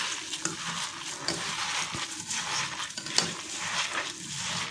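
A hand kneading raw minced meat mixed with grated onion and green pepper in a stainless steel bowl: an irregular soft squishing, with one sharper tap about two-thirds through.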